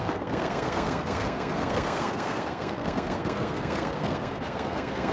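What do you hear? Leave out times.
Steady rushing hiss of a storm, wind and rain noise on the microphone, with no pauses.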